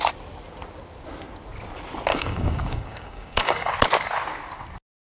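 Shotgun fired at flushing game birds: a series of sharp reports, the two loudest about half a second apart near the end. The sound cuts off suddenly just after them.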